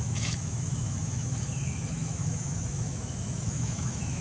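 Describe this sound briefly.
Steady outdoor background noise: an even high hiss and a low rumble.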